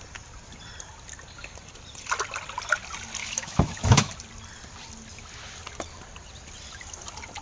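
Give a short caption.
Shallow water sloshing and trickling as a netted fish is handled and pulled free of a gill net, with a few sharp sudden sounds.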